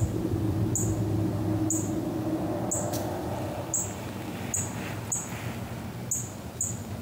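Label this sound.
bird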